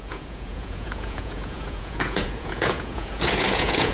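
Crinkled plastic wrapping rustling and a few light clicks as a hand rummages through a box of cosmetics. It is nearly still at first, with sparse clicks from about two seconds in, then busier rustling near the end.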